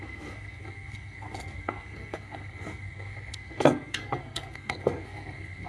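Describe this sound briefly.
Spoons, plates and eggshells clinking and tapping now and then as balut eggs are peeled and eaten.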